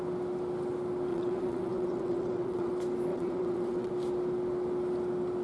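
Steady background drone of workshop room noise with one constant humming tone, and a couple of faint ticks.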